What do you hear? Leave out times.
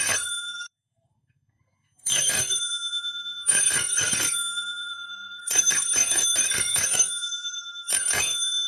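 Chrome dome bicycle bell on a handlebar, rung over and over with its thumb lever.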